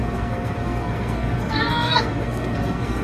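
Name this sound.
woman's voice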